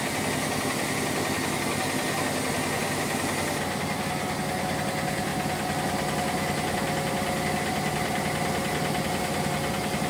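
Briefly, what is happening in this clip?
Motor-driven grinding mill running steadily under load, grinding fried peanuts, dried chilies and garlic, a continuous mechanical hum.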